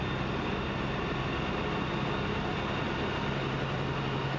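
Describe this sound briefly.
Inside a KiHa 200 series diesel railcar under way: steady running noise of wheels on rail with the diesel engine's low hum underneath, the hum shifting in pitch a few times as the train's speed or load changes.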